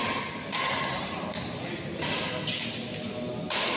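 Badminton rally: rackets hitting the shuttlecock about five times, roughly a second apart, with the sharpest hit near the end, in a large hall.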